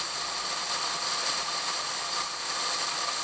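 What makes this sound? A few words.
wind noise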